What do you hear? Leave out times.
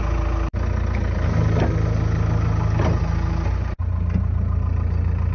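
JCB 3DX backhoe loader's diesel engine running, a steady low engine note whose pitch and loudness change abruptly several times.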